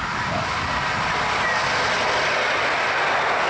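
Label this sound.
electric train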